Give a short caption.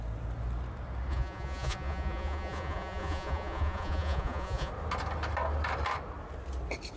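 Knocks and scraping as the plastic part is handled on a plastic drop sheet.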